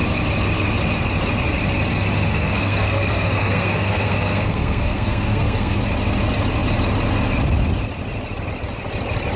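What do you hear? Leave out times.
Scania P truck's diesel engine running steadily at idle.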